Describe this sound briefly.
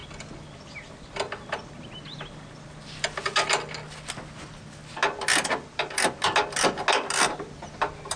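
Ratchet wrench clicking as the nuts are run down onto a driving light's mounting bolts.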